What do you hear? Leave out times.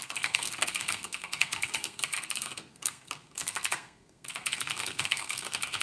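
Rapid typing on a computer keyboard.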